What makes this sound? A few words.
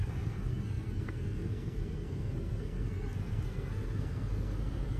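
car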